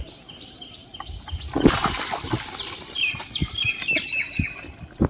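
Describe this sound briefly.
Birds chirping in short stepped calls, and a hand line being cast off a bottle spool.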